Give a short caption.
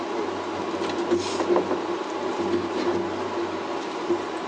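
Skyrail suspended, rope-driven people-mover car running along its elevated guideway, heard from inside the car: a steady running hum with a pulsing tone and scattered short clicks and knocks.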